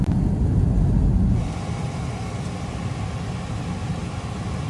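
Low rumble of road and wind noise from a moving car. About one and a half seconds in, it drops to a quieter steady hum of a car standing still.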